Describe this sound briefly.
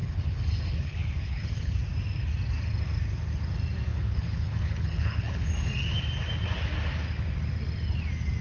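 Outdoor ambience: a steady low rumble.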